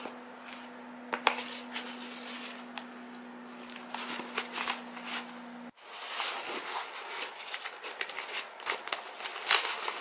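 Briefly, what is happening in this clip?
Paper wrapping and canvas tote bags rustling as they are handled and lifted out of a cardboard box, with many small crinkles and taps.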